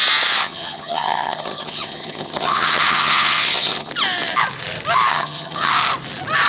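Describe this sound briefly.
Several people screaming and crying out in panic, in repeated high-pitched bursts over a low steady rumble.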